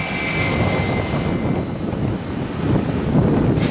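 Steady aircraft engine rumble with a high whine that fades out about two seconds in, and a brief hiss near the end.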